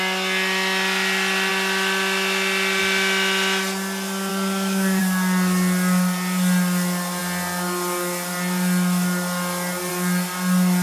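Electric hand sander running steadily with a low motor hum while it sands an old epoxy bar top with 80-grit paper, scuffing the old coat before a new one goes on. The hum wavers slightly from about halfway through as the sander is pressed and moved across the surface.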